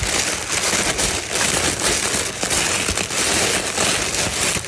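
Tissue paper crinkling and rustling as it is pulled open and unfolded by hand, a dense run of close-packed crackles.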